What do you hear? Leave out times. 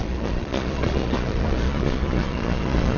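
Freight train of boxcars and covered hoppers rolling past at close range, its steel wheels giving a steady rumble on the rails.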